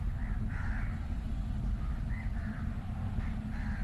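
Crows cawing several times, short harsh calls about a second apart, over a steady low rumble.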